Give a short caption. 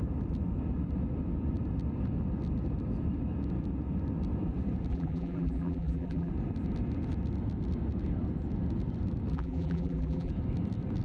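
Steady cabin noise of an Airbus A320-214 climbing out: its CFM56-5B engines running and air rushing past the fuselage, heard from inside as a loud, even, deep rumble with a faint steady hum above it.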